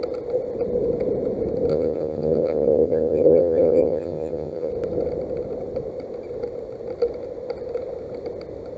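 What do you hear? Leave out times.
Rain and wind on an outdoor nest-camera microphone: a steady hum under a hiss.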